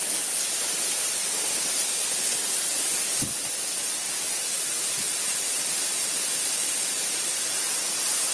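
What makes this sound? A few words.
rushing noise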